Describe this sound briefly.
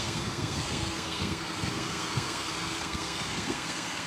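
John Deere 6210R tractor's six-cylinder diesel engine running steadily as it pulls a potato ridger past.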